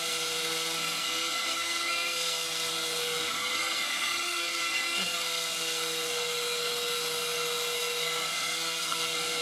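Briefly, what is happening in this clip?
Vacuum cleaner running steadily with a slightly wavering motor whine.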